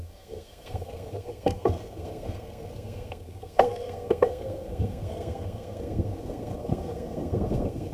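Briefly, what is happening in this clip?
Mountain bike rolling over a bumpy dirt trail.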